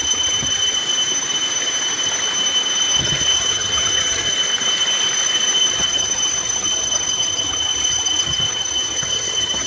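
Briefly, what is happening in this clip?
Water running from a hose into a plastic basin, with splashes as water is scooped out with a metal bowl and poured over the body. A steady high-pitched whine sits over it throughout.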